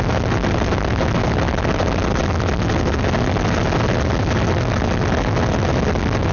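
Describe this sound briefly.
Helicopter engine and rotor noise heard from inside the cabin, loud and steady, with a deep low rumble.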